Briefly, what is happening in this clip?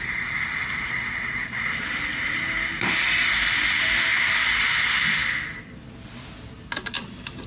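Hibar 4F2C filling machine shooting a stream of water from a small nozzle into a glass beaker.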